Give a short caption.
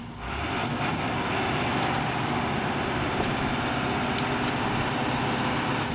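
Jeepney engine running hard.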